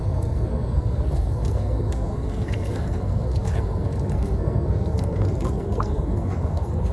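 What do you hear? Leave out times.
River water running over rocks: a steady rushing hiss, with a few faint clicks through it.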